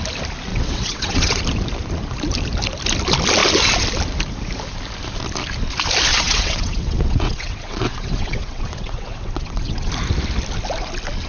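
Hooked asp splashing and thrashing at the surface beside an inflatable boat as it is reeled in, with two bigger splashes about three and a half and about six and a half seconds in. Wind rumbles steadily on the microphone throughout.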